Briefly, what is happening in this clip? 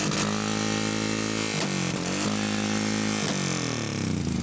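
Cruiser motorcycle engine revved hard through the exhaust several times, its pitch climbing and dropping with each blip.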